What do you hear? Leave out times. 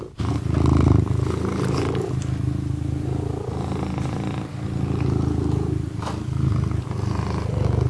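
Orange longhaired kitten purring steadily in slow swells, with small licking clicks as it washes its paw.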